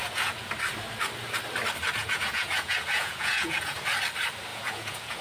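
Metal spatula scraping and stirring chicken pieces around a metal wok in quick, irregular rasping strokes. The strokes are loosening the browned, sticky bits from the bottom of the pan.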